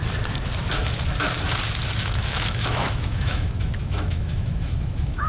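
Light clicks and rustling of a wire cage live trap being handled as its trigger plate is set, over a steady low rumble. Near the end a bird calls three times.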